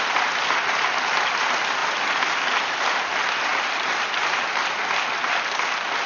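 A large seated audience applauding, steady, dense clapping throughout.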